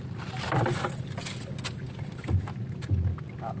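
Handling noise aboard a small wooden outrigger boat as a net-covered shrimp trap is hauled in: a few light knocks of the trap frame and net against the hull, then two short low thumps in the second half.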